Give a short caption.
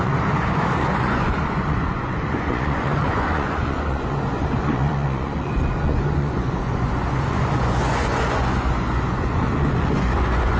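City street traffic: a steady low hum of engines and tyres.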